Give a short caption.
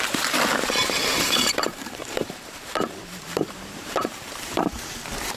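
Meat cleaver chopping frozen meat on a frozen chopping block.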